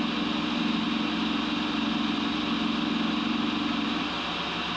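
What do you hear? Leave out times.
Tool grinder running steadily while a carbide lathe bit is ground to add back rake, the table worked back and forth by hand.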